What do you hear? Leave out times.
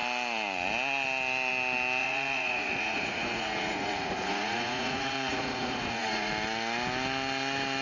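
Husqvarna 572XP two-stroke chainsaw cutting into a maple log. The engine's pitch keeps sagging and climbing back as the chain bogs down in the wood and frees up.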